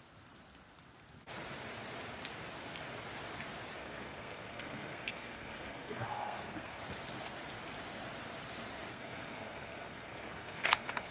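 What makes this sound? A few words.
rifle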